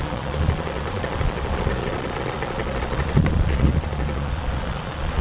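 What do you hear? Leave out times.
Low, uneven outdoor rumble.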